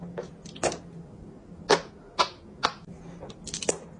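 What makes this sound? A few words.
pop-it toy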